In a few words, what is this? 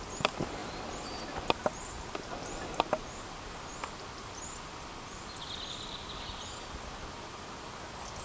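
red deer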